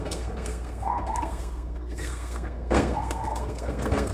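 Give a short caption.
Red silicone spatula stirring and scraping a thick paste of toasted milk powder and condensed milk around a nonstick pan: faint soft scrapes and wet smacks.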